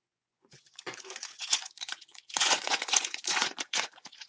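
Silver foil wrapper of a trading-card pack crinkling in the hands as it is torn open. The crackling rustle starts about a second in and is loudest in the middle.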